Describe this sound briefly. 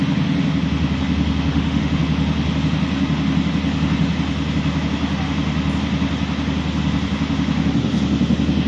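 Steady running noise heard from inside a passenger train travelling at speed: an even rumble and rush of the train on the track.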